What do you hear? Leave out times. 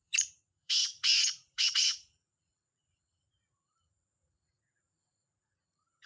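Caged black francolins calling.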